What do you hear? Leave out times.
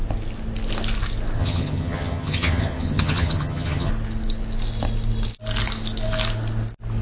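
Close-up wet, squishing sounds of fingers handling and mixing curd rice with fried vegetables, and of mouth chewing, made of many small clicks and smacks over a low steady hum.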